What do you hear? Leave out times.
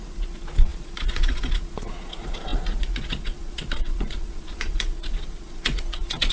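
Computer keyboard typing: faint, irregular key clicks as a short phrase is typed, over a faint steady hum.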